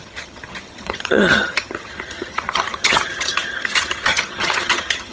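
Crinkling of a hydrogel face-mask pouch as fingers work inside it to get the mask out, a run of small crackles that grows busier in the second half, with one louder brief noise about one and a half seconds in.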